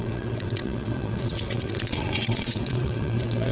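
Clear plastic wrap on a new spin-on oil filter crinkling as it is turned in the hand, with a cluster of crackles about one and a half to two and a half seconds in, over a steady low hum.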